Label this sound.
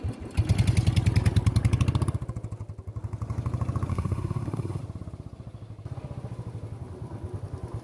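motorcycle engine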